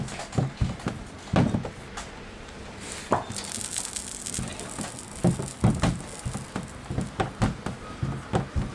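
A rolling pin knocking and clacking against a stainless steel worktable as bun dough is rolled out, in irregular sharp knocks several a second with a few louder strikes.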